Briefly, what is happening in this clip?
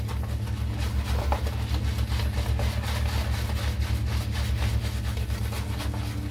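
Shaving brush working shaving soap into lather: rapid, wet squishing strokes.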